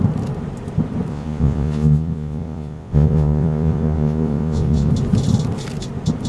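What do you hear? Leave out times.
Thunderstorm: a continuous low, rough rumble of thunder with a fainter hiss of rain.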